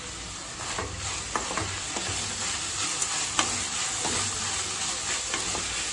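Sliced onions sizzling in oil in a stainless steel kadai as they are stirred and tossed with a spatula, the spatula scraping and tapping against the pan every second or so from about a second in.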